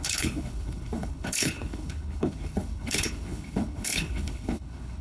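Hand ratchet with a hex-bit socket clicking in short back-strokes, about four quick bursts of clicks with fainter single clicks between, as it tightens Allen bolts on a light bar's mounting bracket.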